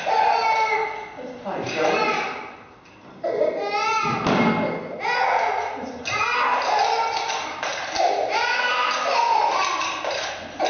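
Wordless voices rising and falling in pitch nearly the whole time, with a few thuds of toys on the carpeted floor.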